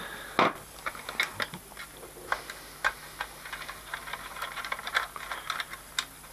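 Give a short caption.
Scattered small plastic clicks and taps as the plastic cover and keypad of a Huanyang inverter drive's housing are handled and pulled away.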